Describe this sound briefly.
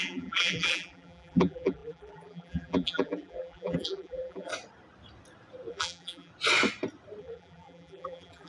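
Sharp sucking slurps, one after another, as a person sucks freshwater snails in coconut-milk sauce out of their shells.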